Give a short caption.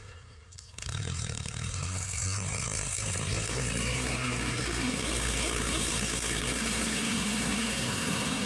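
Kubota L3608SP tractor's diesel engine running steadily under load as it pulls a disc plough through dry field soil.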